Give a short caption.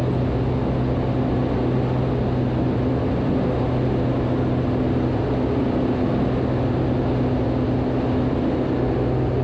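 Cessna 208 Grand Caravan's single PT6A turboprop engine and propeller at takeoff power, heard inside the cockpit during the takeoff and climb-out: a loud, steady drone with a low, even propeller hum.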